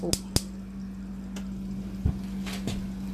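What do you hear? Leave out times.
Seasoned pork chops sizzling quietly in olive oil in a pan, over a steady low hum.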